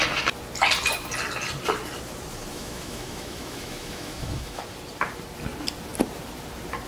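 Cola being poured from a plastic bottle into a glass mug over ice, fizzing as it fills, with a few small sharp clicks later on.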